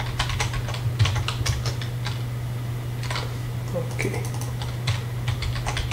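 Typing on a computer keyboard: irregular runs of key clicks with short pauses, as a search word is deleted and retyped. A steady low hum sits underneath.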